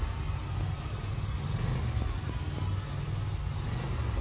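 Large arena crowd cheering, a dense steady roar with a few rising and falling cries above it.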